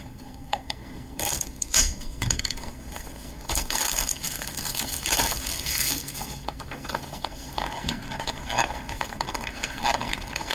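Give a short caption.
A trading-card box and its foil-wrapped pack being torn open and crinkled by hand.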